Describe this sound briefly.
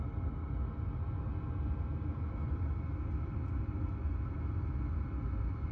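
Chinese diesel parking heater running just after start-up, heard at its exhaust: a steady low rumble with a faint steady whine above it, while the excess diesel burns off as smoke.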